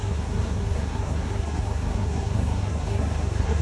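Engine of a high-water rescue truck idling in floodwater, a steady low drone.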